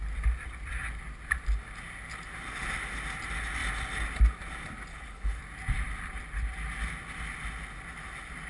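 Honda motocross bike engine running, muffled, as the bike is ridden over a dirt track, with wind buffeting the microphone and low thumps from the bumps. One louder thump about four seconds in.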